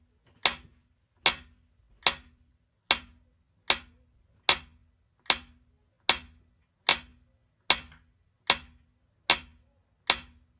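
Metronome-style click beat: fifteen identical sharp clicks, evenly spaced at a little over one per second, each with a short ring.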